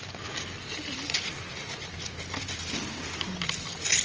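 Soft scraping and rustling of a green twig hook being worked inside a witchetty grub's hole in a chopped-open tree trunk, with scattered small clicks of wood and a louder scrape near the end.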